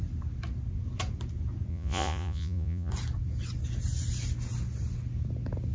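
Steady low room hum with a few light clicks and soft rustling or scraping handling noises in the middle.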